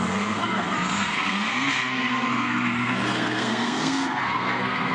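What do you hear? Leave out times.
BMW E46 drift car's engine revving up and down hard while the tyres squeal and skid through a slide.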